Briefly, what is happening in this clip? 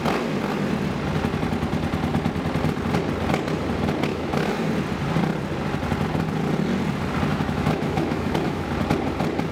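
Honda CRF250R four-stroke single-cylinder dirt bike being started: a few short sputters and pops.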